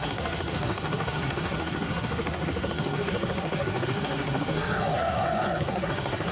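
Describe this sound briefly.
Light helicopter's two-bladed main rotor chopping in a fast, even beat, with the engine running steadily, as it hovers low near the ground.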